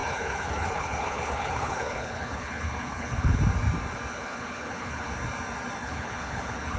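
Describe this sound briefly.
Electric heat gun running: a steady rush of blown air with a motor whine that wavers in pitch as the gun is moved.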